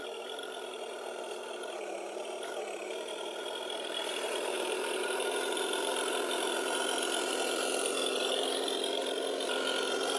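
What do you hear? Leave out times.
Simulated truck engine sound from the Tamiya Unimog RC scale truck's sound unit, running steadily with small shifts in pitch as the truck crawls.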